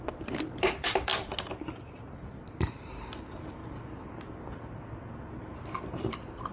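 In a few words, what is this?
soda bottle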